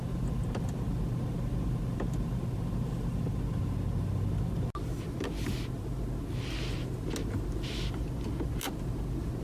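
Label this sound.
control knob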